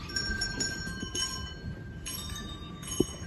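Bells struck one at a time, about six strikes, each ringing on with clear high tones that overlap.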